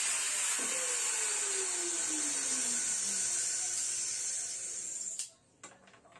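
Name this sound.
angle grinder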